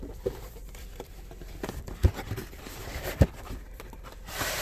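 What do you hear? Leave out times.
Cardboard miniature-kit box and its slipcover being handled and opened: scattered taps and knocks.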